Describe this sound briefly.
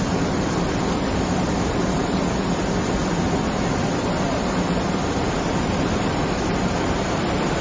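Heavy rain falling, a loud, steady rush of noise.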